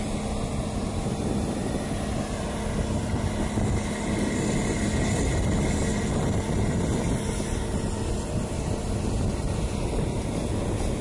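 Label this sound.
tractor engine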